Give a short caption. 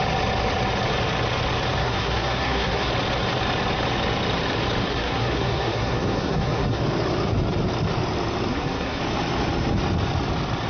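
Scania R450 tractor unit's 13-litre straight-six diesel engine idling steadily.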